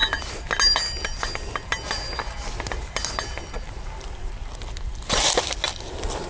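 Steel wrenches and rod clinking at the threaded joint of a dynamic cone penetrometer as its hammer is unthreaded from the rod. Sharp metallic clinks come in quick strings, with a louder clank about five seconds in.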